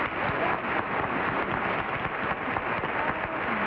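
Studio audience applauding, a steady patter of many hands clapping.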